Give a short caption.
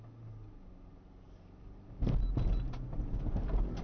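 New Land Rover Defender's engine pulling steadily up a steep rutted clay hill, its note rising slowly.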